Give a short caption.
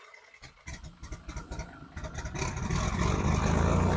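Lycoming piston aircraft engine, cowling off, being started.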